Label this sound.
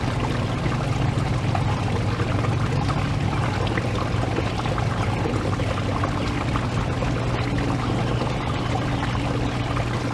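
ambient noise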